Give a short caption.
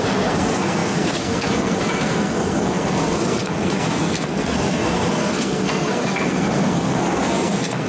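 Carton-making machinery, a sheet feeder and a roller gluing machine, running steadily: a continuous mechanical rumble with scattered clicks and knocks.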